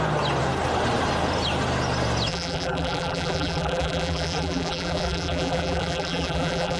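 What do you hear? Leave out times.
A vehicle engine idling steadily.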